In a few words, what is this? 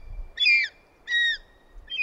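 eagle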